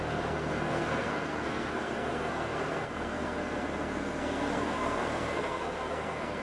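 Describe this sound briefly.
Peterbilt semi truck's diesel engine running steadily at low speed as the truck pulls slowly away.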